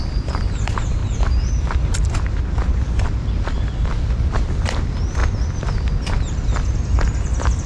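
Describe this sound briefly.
Footsteps of someone walking on a paved park path, a run of short taps, over a steady low rumble, with a few high chirps now and then.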